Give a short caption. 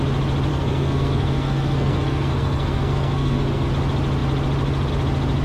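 Robinson R44 helicopter in cruise flight, heard from inside the cabin: a steady drone of engine and rotors with a strong low hum that does not change.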